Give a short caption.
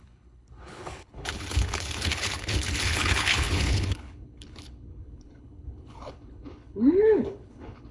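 Homemade baked granola crunching and crackling on parchment paper as it is broken up by hand and moved into a glass bowl, in two long bouts with a few short crackles between.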